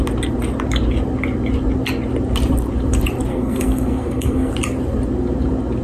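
A person chewing a bite of Kit Kat wafer bar: faint, irregular crisp crunching clicks.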